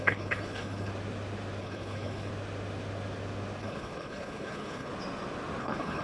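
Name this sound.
clicks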